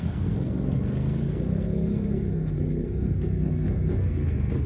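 Snorkeled Honda 420 ATV's single-cylinder engine revving hard and unevenly as the quad pushes through deep muddy water. The revs climb about half a second in.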